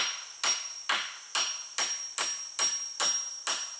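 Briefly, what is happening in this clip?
Hammer striking at a joint of a wooden round-pole frame.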